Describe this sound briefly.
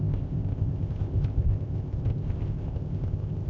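Steady low rumble of a car running, with a few faint scattered ticks over it.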